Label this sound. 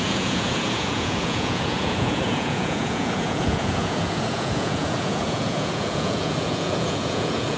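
river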